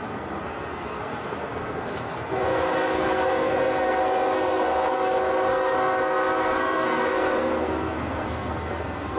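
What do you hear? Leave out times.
Nathan K5HL five-chime air horn on a CN GE ES44AC locomotive sounding two long blasts for a grade crossing.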